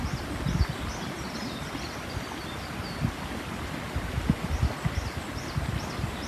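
Small birds chirping again and again in quick, short, high chirps that sweep downward, faint over a steady hiss. A few soft low thumps come about half a second in and again around four and a half seconds in.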